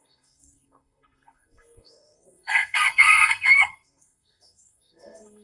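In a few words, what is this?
rooster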